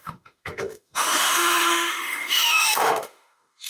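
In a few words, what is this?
electric screwdriver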